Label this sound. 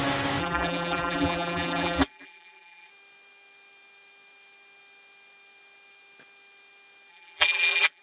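aircraft cockpit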